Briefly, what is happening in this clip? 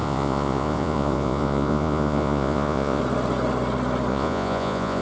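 Diesel engine of a crawler-track rotary tiller running steadily under load as it churns through a flooded paddy.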